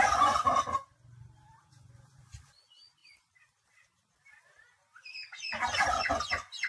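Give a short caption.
Turkeys gobbling in repeated bursts of fast, falling, quavering calls.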